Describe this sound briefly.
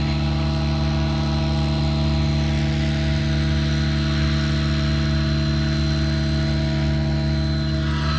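Align T-Rex 700E electric RC helicopter hovering. Its rotors and motor give a steady hum with a high whine, growing gradually louder as it comes nearer.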